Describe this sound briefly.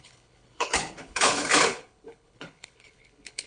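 Dishes and cutlery clattering as they are handled and washed.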